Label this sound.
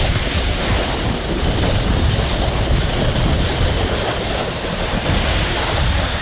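skiing wind noise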